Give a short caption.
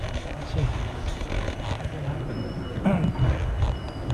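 Los Angeles Metro Red Line subway train rumbling in the underground station, with a few brief faint high squeals.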